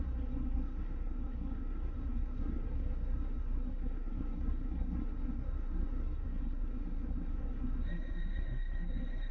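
Steady low rumble of an idling engine with a constant hum. A steady high whine at two pitches joins near the end.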